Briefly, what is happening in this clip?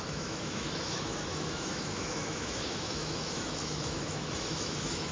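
BETA Technologies ALIA electric airplane flying past: a steady low propeller hum under a broad rushing noise.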